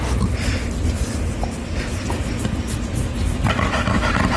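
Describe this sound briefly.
Dog panting close by in quick, repeated breaths.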